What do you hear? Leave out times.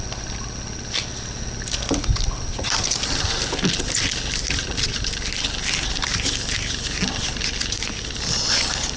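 Scratching, tapping and scuffing on a hard desk surface close to the microphone.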